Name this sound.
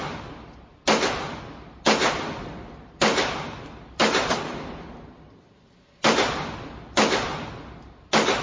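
pistol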